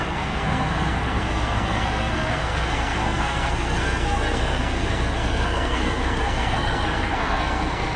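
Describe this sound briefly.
Scania G400's 400 bhp turbo diesel engine idling steadily, a continuous low hum.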